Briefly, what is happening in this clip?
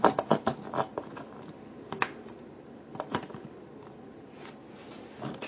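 Plastic Transformers action figure being handled and posed: scattered clicks, scrapes and rattles of its joints and parts under the fingers.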